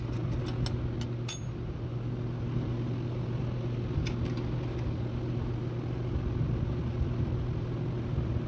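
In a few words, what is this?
welder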